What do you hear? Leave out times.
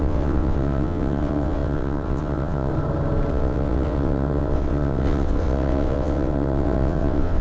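Mercedes-Benz Citaro city bus's rear-mounted diesel engine idling steadily while the bus stands still.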